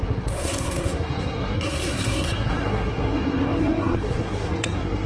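Two short crackling hisses of stick (arc) welding, each well under a second, as tack welds are struck on a galvanized square steel tube truss joint, over a steady low rumble.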